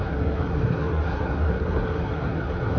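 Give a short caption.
KiHa 110 diesel railcar running along the line.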